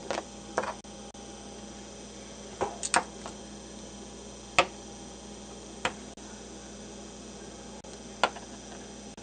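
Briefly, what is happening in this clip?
Plastic Lego minifigures being clacked together and moved by hand in a mock sword fight: scattered sharp clicks and knocks, some in quick pairs, over a steady low hum.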